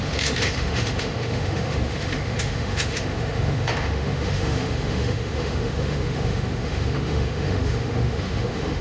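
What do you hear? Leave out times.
Pasta with cabbage and bacon cooking in a hot frying pan over a steady low kitchen hum.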